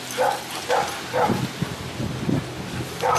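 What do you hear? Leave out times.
A dog barking in short yips during play with another dog.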